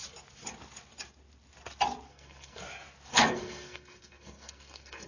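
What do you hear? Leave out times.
Scattered clicks and scrapes of a gloved hand working a fuel-line quick-connect fitting with a plastic disconnect tool at the fuel filter, trying to release the line.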